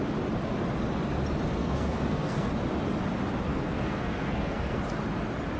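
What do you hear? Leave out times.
Steady street traffic noise, vehicles driving through an intersection.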